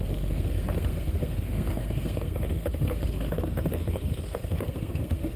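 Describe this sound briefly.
BMW E36 328i's inline-six engine running as the car drives along, heard close up through a side-mounted camera with wind on the microphone.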